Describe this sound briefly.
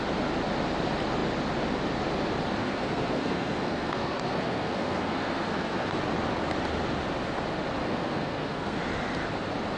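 Sea surf washing along a rocky shoreline, a steady rushing noise.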